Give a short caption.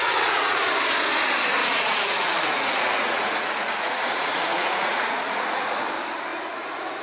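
Twin-engine jet airliner on landing approach passing low overhead.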